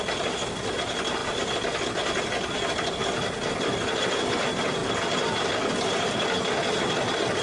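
Roller coaster train rattling along its track, a fast, dense mechanical clatter that grows louder toward the end.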